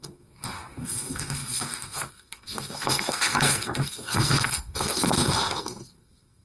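Sheets of paper cue cards rustling and crinkling as they are handled and swapped, in a run of crackly rustles that starts about half a second in and stops about five and a half seconds in.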